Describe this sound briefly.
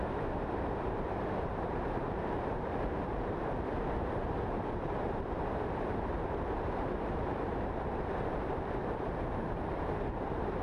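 Steady road and wind noise of a vehicle driving along a highway. It is an even noise, strongest in the low and middle range, and holds the same level throughout.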